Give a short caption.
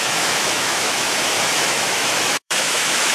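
Mountain torrent cascading over rocks in a small waterfall: a steady, loud rush of falling water.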